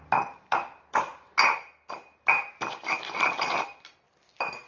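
A brick repeatedly struck down onto burnt Hot Wheels toy cars lying on brick pavers. Sharp knocks come about two or three a second, each with a short ring, and run together into a rapid clatter from about three to four seconds in. One last knock comes near the end.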